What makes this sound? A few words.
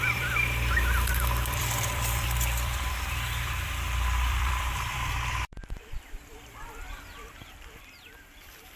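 garden ambience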